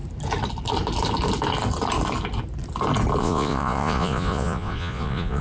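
Hot milk poured from a ceramic mug into a glass mug of cocoa powder, filling and overflowing it so that milk streams down the outside and splashes onto the wooden tabletop. The pour breaks off briefly about two and a half seconds in, then carries on and fades.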